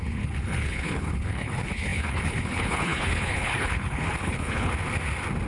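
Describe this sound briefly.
Loud, steady rush of freefall wind buffeting a helmet-mounted camera's microphone as skydivers fall belly-to-earth after exiting the aircraft.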